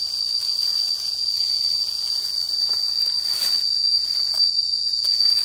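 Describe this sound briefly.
Crickets chirring in one steady, unbroken high-pitched note.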